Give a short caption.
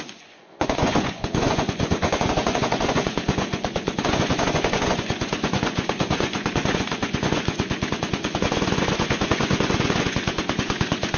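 Several light machine guns firing full-auto at once in a long barrage.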